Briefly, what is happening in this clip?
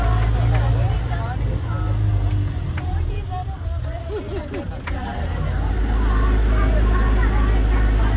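A bus heard from inside its cabin.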